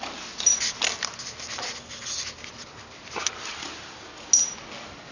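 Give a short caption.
Irregular scuffs and clicks of footsteps and shifting on a gritty concrete floor inside a small bunker room.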